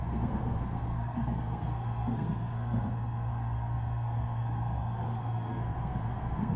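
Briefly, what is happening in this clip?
Manchester Metrolink tram heard from inside the passenger saloon while running at speed: a steady rumble of wheels on rails with a low hum underneath.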